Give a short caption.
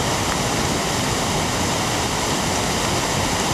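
Steady, loud rushing of a flood-swollen, muddy river in full spate, turbulent water churning past.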